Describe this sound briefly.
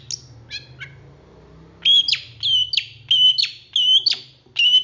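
Caged long-tailed shrike (cendet) singing loudly: a fast string of sharp chattering and whistled notes.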